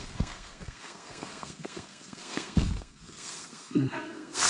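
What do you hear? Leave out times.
Handling noise as an ice-fishing tip-up is baited and set on the ice: scattered clicks, knocks and rustling.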